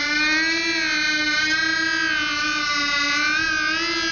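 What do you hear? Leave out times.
Homebuilt VTOL aircraft's engine running steadily as it hovers low: a buzzing tone whose pitch wavers slightly up and down.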